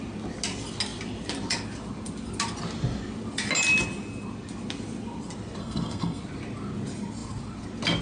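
Light metallic clicks and ticks as a left-hand-threaded Atom 440 pedal is worked off a vintage Schwinn crank arm with a pedal wrench, with one louder clink of metal on metal about three and a half seconds in that rings briefly.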